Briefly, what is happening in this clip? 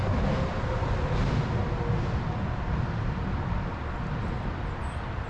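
Steady rushing, rumbling outdoor noise, heaviest in the low end, with no separate events standing out.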